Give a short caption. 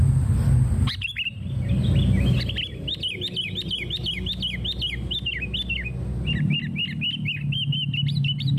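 Sooty-headed bulbuls calling.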